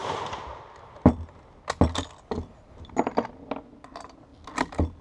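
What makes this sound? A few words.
rifle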